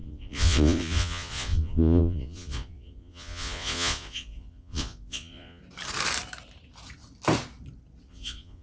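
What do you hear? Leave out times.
A person chewing and biting into crispy fried chicken wings, with many short sharp crunches.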